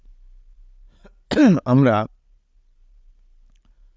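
Speech only: a man says a single Bengali word between pauses, with quiet before and after it.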